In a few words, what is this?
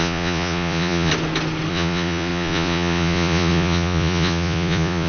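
street traffic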